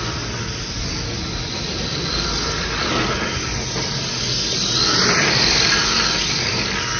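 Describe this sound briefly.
Electric RC drift cars sliding on concrete, their hard drift tyres hissing as they scrub across the surface.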